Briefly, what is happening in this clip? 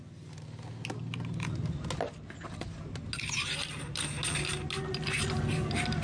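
Handling noise from a condenser shotgun microphone having its single 1.5 V AA battery fitted: sharp clicks and scraping and rattling of the battery cap and mic body, over a low steady hum.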